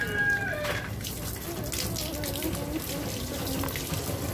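Water from a garden hose spraying steadily onto a dog's coat and splashing onto wet ground.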